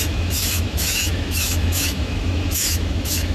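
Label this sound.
spray can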